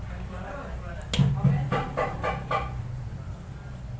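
A bird calling in a quick run of about five loud calls, starting sharply about one and a half seconds in and stopping about a second and a half later, over a steady low background hum.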